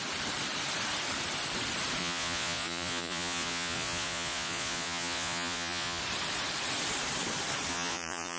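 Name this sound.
stream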